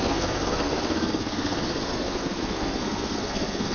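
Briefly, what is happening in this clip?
Helicopter running on the ground: a loud, steady rushing of turbine and rotor, with abrupt shifts in tone a few times.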